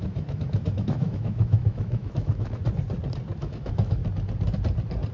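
Wheelchair rolling along a raised walkway: a steady low rumble from the wheels with many small irregular clicks and rattles.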